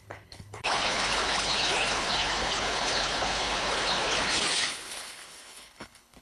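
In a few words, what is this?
water bubbling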